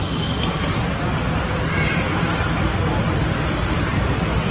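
Outdoor forest ambience: a steady low rumble with a few faint, brief high chirps and squeaks scattered through it.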